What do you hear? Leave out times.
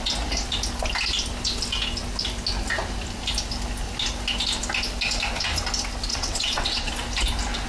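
Scattered small wet clicks and drips of hands dipping brook trout in beaten egg and pressing them into breadcrumbs, over a faint steady hum.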